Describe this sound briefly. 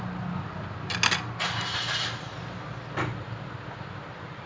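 Sharp clicks and rattles of small plastic and metal parts as a Geek Vape Obelisk 200 vape mod is handled and reassembled.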